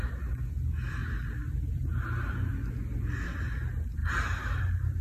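A woman breathing hard while holding a side plank, at about one breath a second, over a steady low hum.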